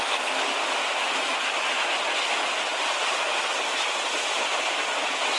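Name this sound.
river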